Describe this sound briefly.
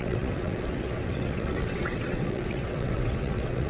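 Milky water-soluble-oil flood coolant pouring steadily from a surface grinder's coolant nozzles and washing across the magnetic chuck, with the grinding wheel stopped: a continuous trickling splash.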